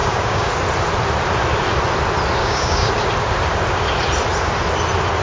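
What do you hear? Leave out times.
Garden ambience.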